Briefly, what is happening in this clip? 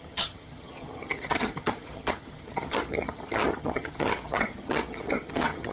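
Close-miked biting and chewing of a Magnum Mini White ice cream bar, its white chocolate coating cracking in many short, crisp crackles.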